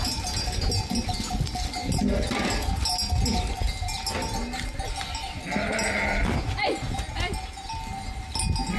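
A herd of goats, with occasional bleats, among scattered knocks and scuffs, the loudest about two seconds in.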